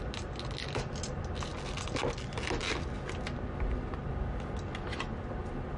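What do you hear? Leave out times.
Shrink-wrapped phone box being slit with a utility knife and handled in a cardboard shipping box: scattered crinkles, clicks and taps of plastic film, knife and cardboard.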